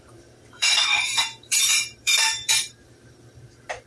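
A spoon scraping sliced celery and sausage off a plate into a cooking pot in four quick, sharp scrapes, then one light knock near the end.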